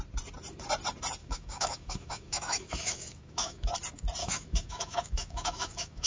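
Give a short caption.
Pen writing on the lined paper of a spiral-bound notebook: a soft, close run of quick scratching strokes.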